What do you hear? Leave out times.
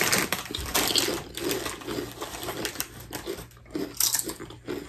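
Plastic crisp packet crinkling and rustling in irregular bursts as it is handled and crisps are taken from it.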